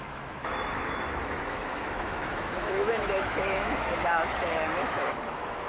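Busy city street noise: traffic running by, with a crowd of passers-by talking that gets louder about half a second in. People's voices stand out for a couple of seconds near the middle.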